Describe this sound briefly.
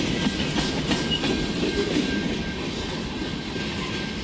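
Freight train tank cars rolling past close by: steady rumble of steel wheels on rail, with scattered clicks as the wheels cross rail joints.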